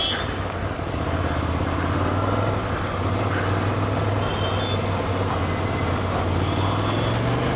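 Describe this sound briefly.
Motorcycle engine running steadily under the rider, with the hiss of surrounding road traffic.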